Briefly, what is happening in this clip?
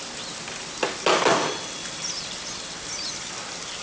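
Corded telephone handset hung up on its cradle: a light click.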